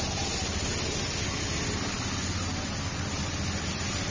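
Motorbike and scooter engines running past with tyres swishing through standing floodwater, over a steady hiss.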